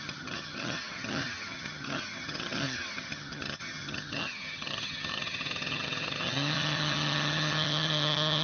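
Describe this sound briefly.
Husqvarna 455 Rancher 55 cc two-stroke chainsaw with a 24-inch bar and skip-tooth chain idling.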